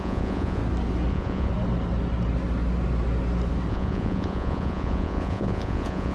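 Steady low hum and rumble of room background noise, with three short light knocks: one just after the start, one about five and a half seconds in and one near the end.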